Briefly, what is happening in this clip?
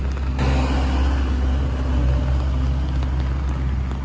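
Street traffic noise from the adjacent road, with a steady low engine hum underneath.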